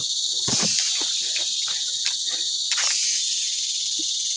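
Steady, high-pitched chorus of forest insects such as crickets, with irregular soft footsteps on leaf litter and damp soil.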